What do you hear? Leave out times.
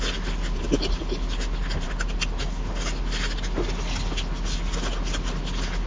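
Chewing of crispy deep-fried chicken: scattered small crackles and mouth clicks over a steady low hum.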